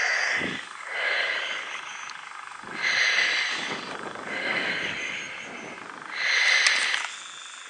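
A person breathing close to the microphone: five noisy breaths, a second or two apart.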